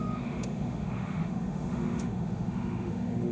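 Steady low mechanical hum, engine-like, with a short faint tone near the start and a couple of faint ticks.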